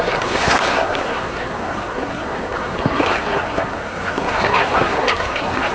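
Shallow water lapping and splashing softly as a group of caimans shifts about in it, with small scattered ticks and drips over a steady wash.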